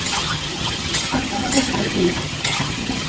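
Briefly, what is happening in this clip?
Food frying and sizzling in a pan while a spatula stirs it.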